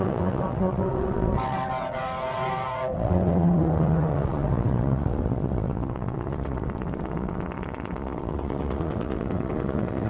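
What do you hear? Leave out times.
Big trucks passing close with diesel engines running, sounding loud multi-note air horns in several long blasts, the notes changing within a blast.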